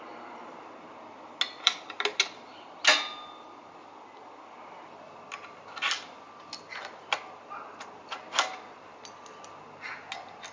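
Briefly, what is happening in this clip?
Bicycle parts being fitted by hand.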